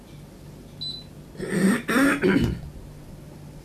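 A man clearing his throat in two rough bursts about halfway through, preceded by a brief high beep about a second in.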